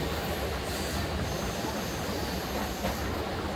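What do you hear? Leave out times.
Indian Railways express train running over the rails, heard from on board with the view open to the outside: a steady rumble of wheels and coaches on the track.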